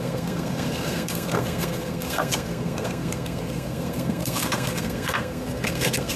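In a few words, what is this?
scissors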